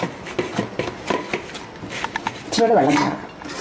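A hand mixing flour in a stainless steel bowl: fingers scraping and pressing the flour against the steel, with many small clicks and rubs. A brief voice cuts in about three seconds in.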